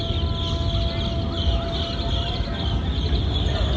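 Outdoor insect chorus: a steady, high trilling that holds throughout, over a low rumble.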